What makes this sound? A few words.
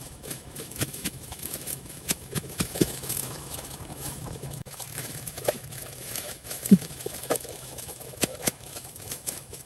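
rustling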